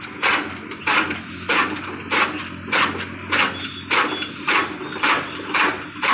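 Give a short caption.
Hand-cranked chaff cutter (toka, kadba kutti) chopping green fodder.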